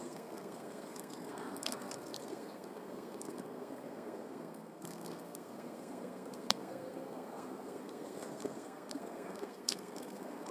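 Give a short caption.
Close-miked chewing and wet mouth sounds of someone eating rice, fish curry and spinach with her hand, with a few sharp clicks scattered through.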